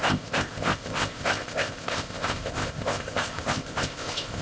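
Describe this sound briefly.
Flour being sifted through a fine mesh sieve into a glass bowl of whipped egg batter.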